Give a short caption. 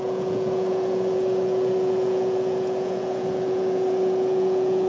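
Kubota SSV65 skid steer's diesel engine running steadily with a strong whine.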